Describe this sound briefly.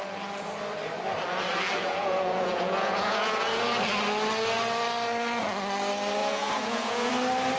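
Rally car engine revving hard, its pitch climbing again and again and dropping back at each upshift as it accelerates through the gears.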